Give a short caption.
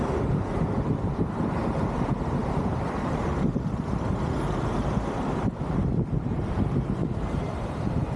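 Road traffic going past: cars and heavier vehicles, heard as a steady, dense low rumble.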